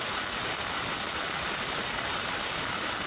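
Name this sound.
Tesla coil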